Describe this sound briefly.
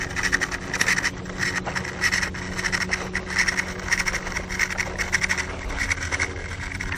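Electric RC collective-pitch helicopter in flight, heard from a camera on its frame: a steady motor-and-rotor drone with a constant fine rattle, starting a moment in after a brief dropout.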